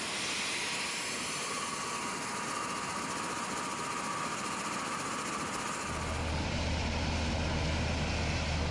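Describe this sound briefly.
Bell UH-1Y Venom helicopter running on the ground, a steady din of turbine and rotor noise.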